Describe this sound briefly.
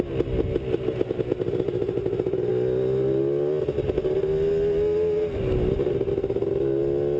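Honda TRX250R quad's two-stroke single-cylinder engine running under way, its pitch rising and falling several times as the throttle is opened and closed.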